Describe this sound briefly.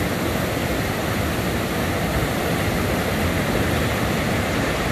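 Small mountain-stream waterfalls cascading over rock ledges into a pool: a steady, unbroken rush of water.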